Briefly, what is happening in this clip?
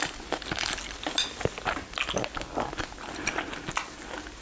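A person biting and chewing soft filled dough balls, close to the microphone, with many short sharp clicks throughout.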